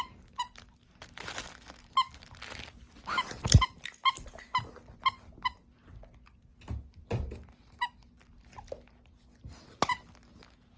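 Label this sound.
squeaky toy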